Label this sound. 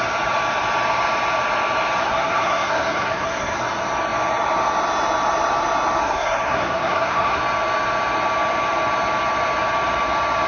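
heat gun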